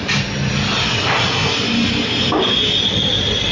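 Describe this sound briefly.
Green coffee beans sliding out of a stainless steel hopper and dropping through its central hole into a coffee roaster: a steady hiss of falling beans, with a few sharp clicks against the metal.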